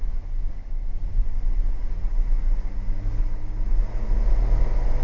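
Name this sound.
aircraft engine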